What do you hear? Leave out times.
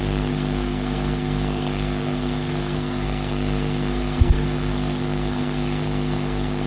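Steady electrical mains hum with faint hiss from the playback of a blank stretch of videotape.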